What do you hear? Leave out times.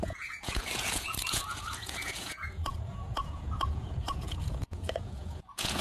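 Hands and small objects working in damp sand: scraping and crunching, with sharp clicks and taps, in short pieces that stop and start abruptly.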